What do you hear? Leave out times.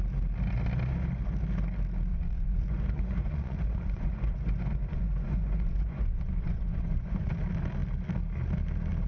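Off-road vehicle's engine running steadily with a low rumble as it drives over rock and a dirt trail, with a few short knocks.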